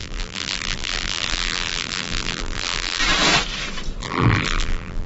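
Packaging rustling and crinkling as the parts of a ring light are handled and unwrapped, with small handling clicks. A louder stretch of crinkling comes about two and a half seconds in.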